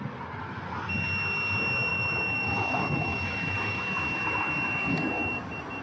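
Handheld breathalyser sounding one steady high-pitched tone for about four and a half seconds while a long breath is blown into its mouthpiece, the tone running as the breath sample is taken. It starts about half a second in and stops just before the end, with street traffic behind.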